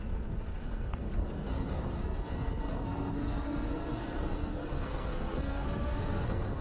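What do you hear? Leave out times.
Electric dirt bike motor whining, its pitch rising and falling with speed, under heavy wind rumble on the microphone.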